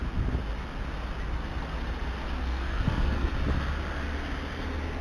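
Steady low rumble of road traffic noise with a hiss over it.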